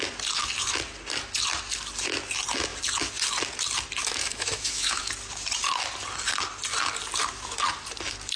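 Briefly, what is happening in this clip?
Hard round balloon ice being bitten and chewed in the mouth: a dense, irregular run of sharp crunches and cracks that goes on without a break.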